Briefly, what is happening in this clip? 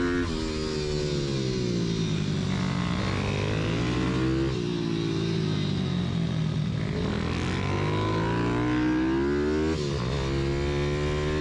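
Onboard sound of a YCF SM 190 Daytona pit-bike supermotard's single-cylinder four-stroke engine under hard riding, the revs climbing and falling again and again through the corners, with sudden drops in pitch several times as the throttle closes or a gear changes. A steady rush of wind noise lies under it.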